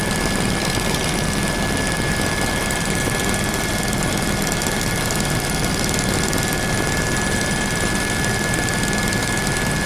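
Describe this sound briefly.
Helicopter running steadily in flight: a constant loud engine and rotor noise with a steady high whine over it.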